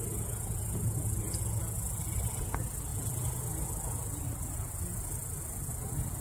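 Steady, high-pitched chorus of insects over a low background rumble.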